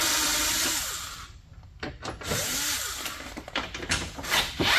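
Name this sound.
power tool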